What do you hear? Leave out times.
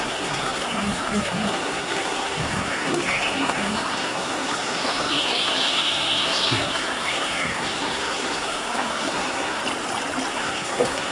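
Steady rushing noise of running water.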